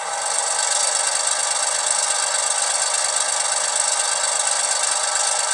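Diesel switcher engine sound from an HO-scale Atlas MP15DC model's Loksound v5 sound decoder, played through two tiny sugar-cube speakers. The engine runs steadily, gets louder about a second in, and sounds thin with no bass.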